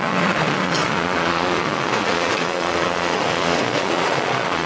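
Steady background hum and hiss, with two faint clicks about one and two and a half seconds in.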